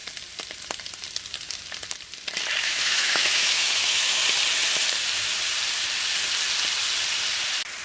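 Vegetables and scrambled egg crackling in hot oil in a frying pan. About two and a half seconds in, boiled noodles that were cooled in cold water go into the pan and the sizzle jumps to a loud steady hiss, which drops off sharply shortly before the end.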